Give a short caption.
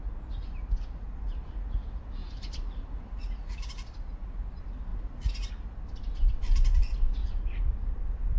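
Birds chirping and calling in short, repeated bursts.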